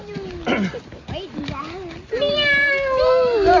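A person meowing like a cat in a playful, wavering voice. Short calls come first, then one long meow starts a little past halfway and falls in pitch at the end.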